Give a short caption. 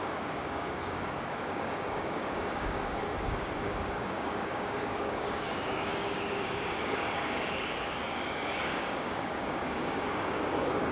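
Distant jet engine noise from a landing Boeing 787-9 airliner.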